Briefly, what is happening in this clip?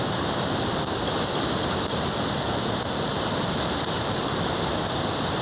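Steady radio static: the hiss of an SDR receiver demodulating in upper-sideband mode near 436.7 MHz, with no satellite signal audible in it.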